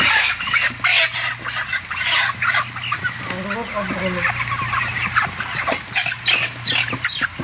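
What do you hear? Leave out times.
A large flock of broiler chickens chirping and clucking continuously while birds are handled into a box for weighing.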